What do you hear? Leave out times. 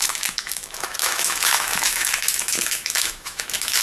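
Parchment baking paper crinkling and rustling as it is wrapped tightly around a rolled sponge cake and its ends are twisted shut.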